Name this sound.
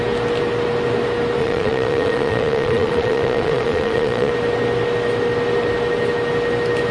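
hum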